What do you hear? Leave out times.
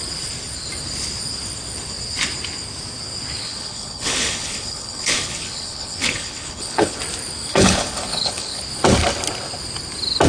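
Insects drone steadily in high, constant tones, with scattered small clicks and rustles.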